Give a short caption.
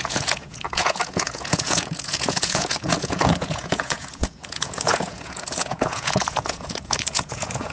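Plastic shrink wrap being torn and crumpled off a trading-card box.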